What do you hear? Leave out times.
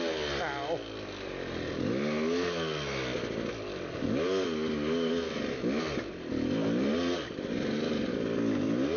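Dirt bike engine under load, revving up and dropping back again and again in short throttle bursts as the bike is worked over loose rock.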